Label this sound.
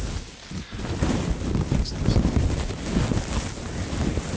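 paper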